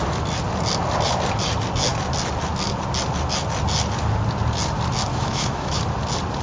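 Riflescope elevation turret being turned down click by click, a steady run of light clicks roughly three a second. The scope is being dialed down to bring a point of impact that is hugely high back onto the target.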